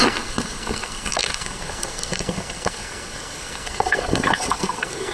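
Handheld camera lowered into a shallow brook: water splashing and sloshing over the microphone as it goes under, then muffled underwater sound with a sharp click a little under one and a half seconds in and a few knocks and bumps near the end.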